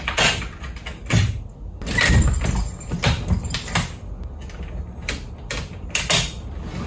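School bus folding doors rattling and knocking as they are pulled open against a home-made lock, with irregular clicks and clunks of a hand working the lock from inside; the loudest knock comes about two seconds in and a cluster of clicks near the end.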